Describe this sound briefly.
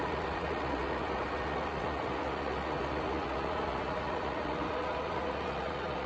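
Stanko 6A82III milling machine's table power feed traversing at its maximum feed rate: a steady mechanical running sound with a low hum and a gear whine of several steady tones.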